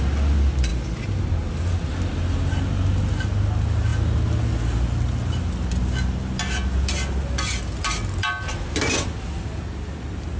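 Two metal spatulas chopping and scraping egg-coated bread on a flat iron griddle: scattered clicks and scrapes, then a quick run of sharp ringing clanks about six to nine seconds in as the pieces are gathered. A steady low rumble runs underneath.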